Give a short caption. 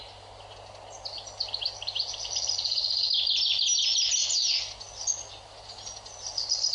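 A songbird singing in long phrases of varied high chirps and fast trills of rapidly repeated notes, with short pauses between phrases.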